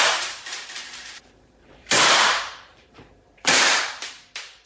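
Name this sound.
BB gun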